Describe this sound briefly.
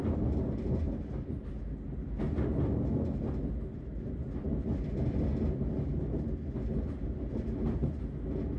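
Passenger train running along the line, heard from inside the carriage: a steady low rumble of wheels on the rails, with some clatter over the track.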